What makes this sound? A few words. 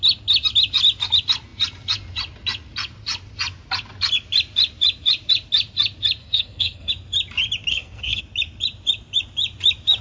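duckling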